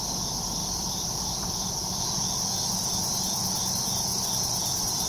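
Evening insect chorus of crickets: a steady high trill with a slower repeating chirp beneath it. A second, faster-pulsing insect joins about two and a half seconds in.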